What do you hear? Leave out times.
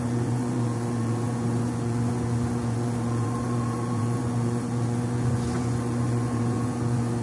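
Beckman J2-21 refrigerated centrifuge running up to speed: a steady low hum with a faint whine that slowly rises in pitch as the rotor accelerates from about 4,000 toward 10,000 rpm.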